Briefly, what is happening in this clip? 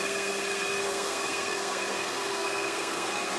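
Kärcher K3 Power Control electric pressure washer running and spraying water through its floor-cleaner attachment: a steady hum with a higher whine over the hiss of the spray.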